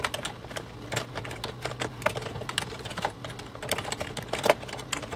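Typing on a computer keyboard: irregular clicks of keys being pressed, a few a second.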